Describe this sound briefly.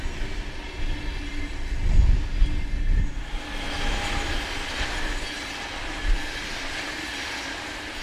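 A class 146 electric locomotive and IC2 double-deck coaches passing, a steady rail rumble with wheels clattering over the yard's points.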